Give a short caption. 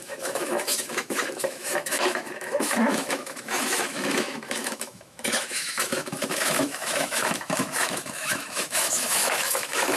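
Unpacking handling noises: a polystyrene foam packaging insert, cardboard box and plastic parts being moved, rubbed and knocked.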